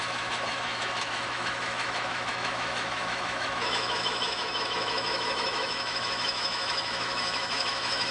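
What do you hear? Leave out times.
Metal lathe running with a steel faceplate spinning in the chuck, the tool cutting a shallow drip-ring groove into the steel face.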